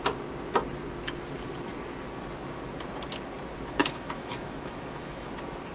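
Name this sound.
screwdriver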